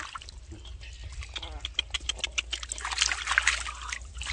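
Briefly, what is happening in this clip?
Shallow floodwater splashing and trickling, with many short, irregular splashes and clicks over a steady low rumble.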